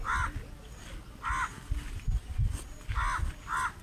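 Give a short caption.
Crow cawing repeatedly in short runs of two to four caws. A few dull knocks and clicks from a stick digging in the soil come in between.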